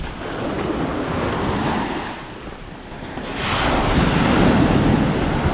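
Surf washing and breaking on a sandy beach, with wind buffeting the microphone. The wash swells and ebbs, then grows louder about three and a half seconds in.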